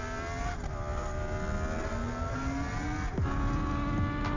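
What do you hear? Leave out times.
Yamaha MT-series motorcycle engine accelerating hard.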